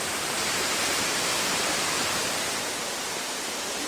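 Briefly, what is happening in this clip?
Waterfall rushing.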